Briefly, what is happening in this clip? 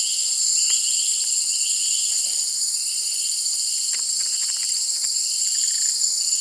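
Rainforest ambience.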